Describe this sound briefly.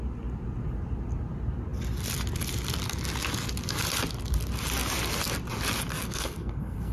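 Paper bag and wax-paper wrapper crinkling and rustling in irregular bursts as a donut is unwrapped by hand.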